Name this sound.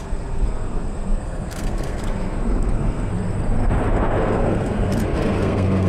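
propeller aircraft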